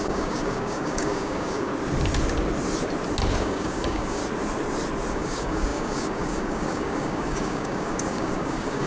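Whiteboard eraser wiping marker writing off a whiteboard: steady rubbing strokes, with a few knocks, the loudest about three seconds in.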